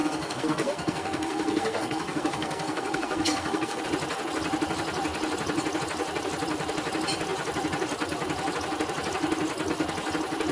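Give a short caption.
CNY portable computerised embroidery machine stitching steadily at speed, a rapid, even needle rhythm with a few sharp clicks, on a test embroidery run after servicing.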